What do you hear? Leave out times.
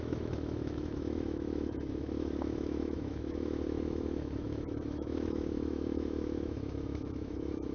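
Dirt bike engine under way.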